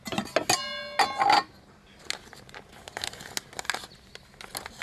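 Metal camping cookware being handled: a pot lid and a Trangia frying pan clank together with one ringing metal clang about a second in, followed by lighter clinks and taps.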